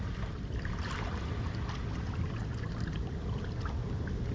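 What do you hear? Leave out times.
Turbulent water rushing from a flowing spillway, with wind buffeting the microphone as a steady low rumble. Small, irregular splashes near the bank come and go as a snook is held in the water to revive.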